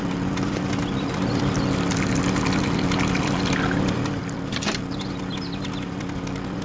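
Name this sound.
electric motor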